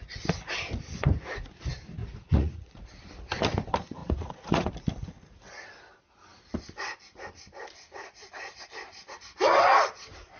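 A girl breathing hard close to the phone's microphone, with knocks and rubbing as the phone is handled. Just before the end comes a loud breathy burst, half a second long.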